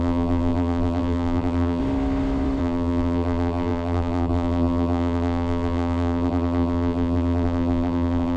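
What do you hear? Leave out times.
Yamaha XSR125's single-cylinder four-stroke engine running steadily at cruise, over a low rush of wind and road noise.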